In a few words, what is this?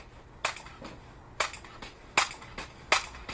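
air rifle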